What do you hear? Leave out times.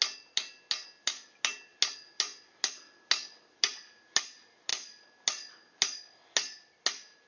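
Ball-peen hammer tapping a machined steel collar down onto the tapered top of a clothesline's pipe post.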